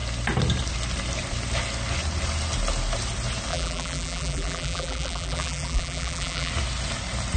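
Diced onions sizzling in oil in a non-stick sauté pan, stirred with a silicone spoon, a steady crackling hiss. A brief clatter of knocks about half a second in.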